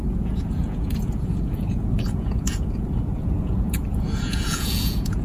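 A man chewing a mouthful of food with his mouth closed, with a few faint clicks and a soft breathy exhale about four and a half seconds in, over a steady low rumble in a car cabin.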